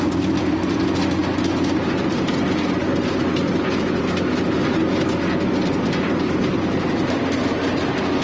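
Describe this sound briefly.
Tractor-drawn mechanical bean picker running in the field: a steady machine drone of engine, cleaning fan and conveyor.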